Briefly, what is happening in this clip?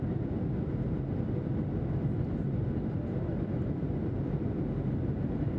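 Cabin noise in a Boeing 737-800 heard from a window seat over the wing through final approach and onto the runway: a steady rumble of CFM56 engines and rushing air.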